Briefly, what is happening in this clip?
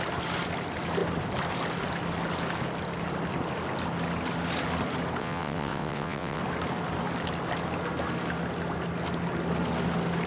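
Harbour ambience: a steady low hum under a constant wash of wind-like noise, with faint scattered clicks.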